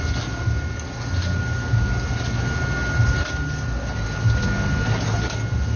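A longline fishing boat's engine and hydraulic machinery running steadily: a low rumble with a thin steady whine over it, and a few short clicks.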